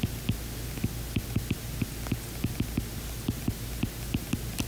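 Stylus tapping on a tablet screen during handwriting: irregular sharp clicks, about four a second, over a faint steady low hum.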